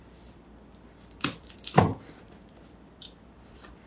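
Cardboard tripod box handled and shifted by hands in disposable gloves: a quick run of crackles and taps with a dull thump about two seconds in, then two light ticks.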